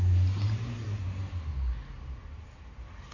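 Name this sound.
cat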